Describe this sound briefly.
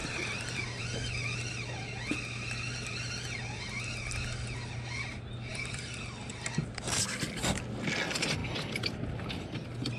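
Spinning reel being cranked as a hooked trout is played and reeled in, over a steady low hum.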